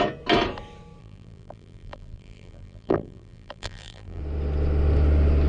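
Knocks and clicks of someone climbing into a tractor cab, then about four seconds in the New Holland 8670's diesel engine starts and settles into a steady idle.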